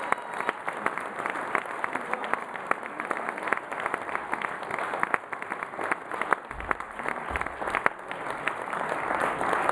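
Audience applauding: dense hand-clapping with some sharp individual claps close by.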